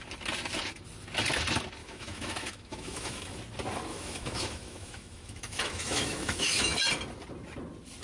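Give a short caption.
Discarded items being rummaged through and handled.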